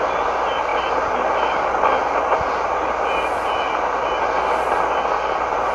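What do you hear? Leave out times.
Shortwave receiver tuned to 7.267 MHz in the 40-metre band, giving a steady hiss of band static between voice transmissions, with faint tones under the noise.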